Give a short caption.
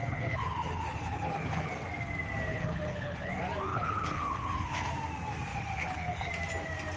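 A siren wailing.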